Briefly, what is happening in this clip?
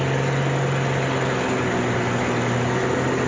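Aerobatic airplane's piston engine and propeller droning steadily in the cockpit, with small shifts in pitch now and then, over a constant airflow hiss.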